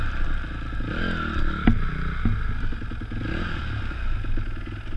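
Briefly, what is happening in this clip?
Honda CRF250X dirt bike's single-cylinder four-stroke engine running while the bike rides through a river.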